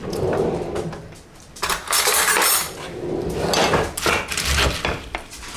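A spatula and a metal spoon scraping and scooping sticky chocolate-coated cornflakes in a mixing bowl, in several strokes that rasp against the side of the bowl.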